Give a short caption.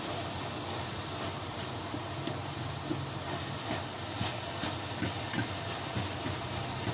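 Ground meat and onion sizzling in a frying pan, a steady hiss, while a slotted spatula stirs them and scrapes and taps against the pan now and then.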